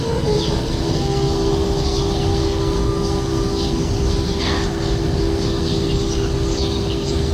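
A harmonica holding a steady chord of low notes, a second note joining about half a second in, while small birds chirp now and then.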